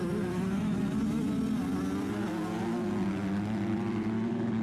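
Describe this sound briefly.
85cc two-stroke motocross bikes racing, their engines revving up and down in pitch through the throttle and gear changes.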